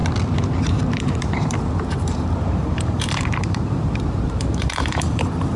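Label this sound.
food packaging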